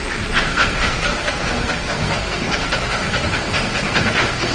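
An American Staffordshire Terrier panting faintly in short, uneven breaths, a sign of the stress the trainer describes during leash work.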